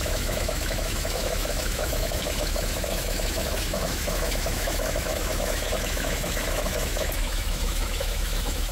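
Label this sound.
water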